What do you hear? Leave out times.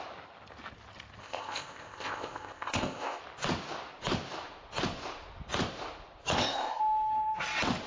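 Rapid semi-automatic fire from a CZ TSO pistol: dozens of sharp shots in quick strings, many fired as pairs.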